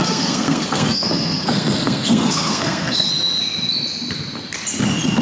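Basketball being dribbled on a hardwood court, with short high-pitched sneaker squeaks over it, in a large echoing hall.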